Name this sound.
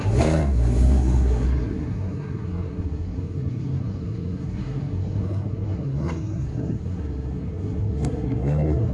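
rally car engine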